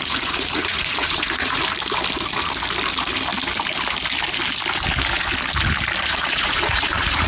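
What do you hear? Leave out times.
Garden fountain jet trickling and splashing steadily into a lily pond.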